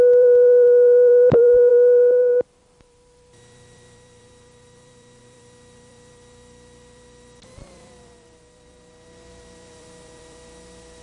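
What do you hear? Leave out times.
Steady line-up test tone on an analogue videotape, played over colour bars.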